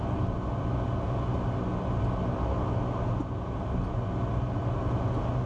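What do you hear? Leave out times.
Cirrus SR20's piston engine running steadily at low taxi power, propeller turning, heard from inside the cockpit as an even, unchanging drone.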